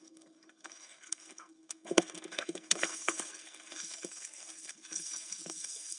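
Paper towel rustling, with scattered light clicks and taps as small eyeshadow pans and the palette are handled on a hard tabletop. Nearly quiet for the first second, then busier from about two seconds in.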